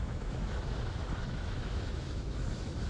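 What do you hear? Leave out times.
Wind buffeting the microphone of a downhill skier, a steady low rumble.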